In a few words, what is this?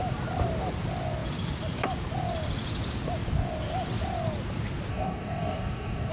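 animal call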